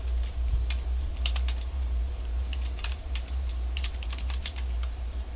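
Typing on a computer keyboard: irregular runs of keystrokes as a line of code is entered, stopping about four and a half seconds in. A steady low hum runs underneath.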